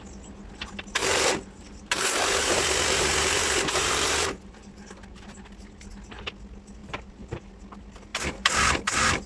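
Pressure washer spraying water into an air-conditioner's indoor unit in bursts as the trigger is squeezed and released: a short burst, then a longer one of about two and a half seconds, then several short bursts near the end. A low steady hum runs underneath.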